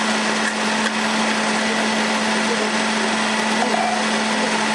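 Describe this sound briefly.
Electric countertop blender running steadily, puréeing carrots into an orange juice, its motor giving a constant hum over a whirring rush.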